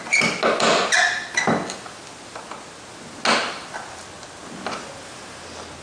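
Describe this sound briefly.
Hose clamp on a plastic air intake duct being tightened with a screwdriver.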